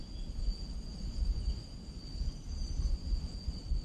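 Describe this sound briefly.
Muffled underwater sound of moving water against the microphone.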